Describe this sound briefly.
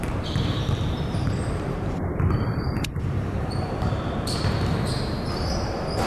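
Basketball game play on a hardwood gym floor: a basketball bouncing and sneakers squeaking in many short, high chirps.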